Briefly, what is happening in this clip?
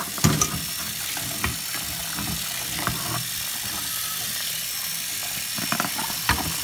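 Hot tap water running into a pot of water in a stainless-steel sink while hands turn geoduck clams in it, with scattered knocks and clatters of shell against the pot.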